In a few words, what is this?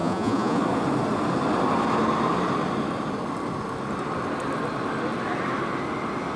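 siren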